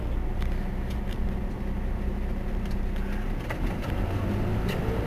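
Mercedes-Benz Citaro C2 city bus engine idling while the bus stands still, a steady low hum that grows somewhat deeper and fuller past the middle.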